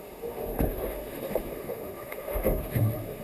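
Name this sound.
underwater water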